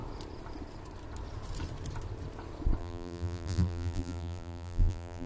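Dry branches and twigs rustling and snapping as someone pushes through dense brush, with scattered sharp cracks and several dull thumps, the loudest about two and a half seconds in.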